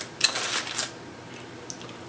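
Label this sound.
foil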